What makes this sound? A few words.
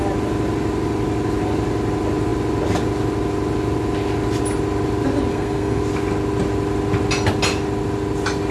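machine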